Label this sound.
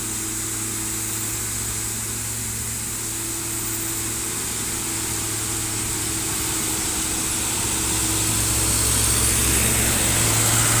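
dump truck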